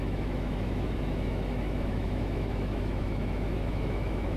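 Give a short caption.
Piper Tri-Pacer's four-cylinder Lycoming engine and propeller droning steadily, heard inside the cabin.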